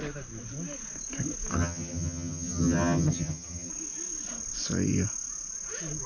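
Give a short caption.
Steady high-pitched buzz of an insect chorus in mountain forest.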